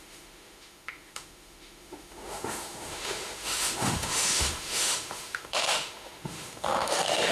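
A few light clicks, then a felt-tip marker scratching over 3 mm birch plywood in short repeated strokes as fur lines are drawn in.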